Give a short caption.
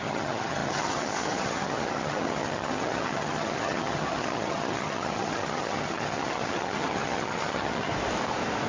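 Small waves washing steadily over a beach of shells and pebbles.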